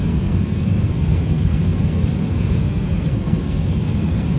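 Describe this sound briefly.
Steady low rumble of engine and airflow noise inside the cabin of an Airbus A380-800 descending on final approach.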